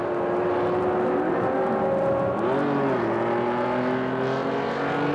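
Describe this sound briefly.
Several 1967 Formula One racing engines running at once, each at its own pitch.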